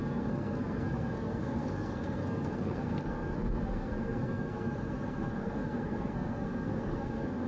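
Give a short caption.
Steady hum of a BMW 528i's heater blower fan running on high, with green coolant pouring and dripping into the radiator filler neck while the cooling system is bled.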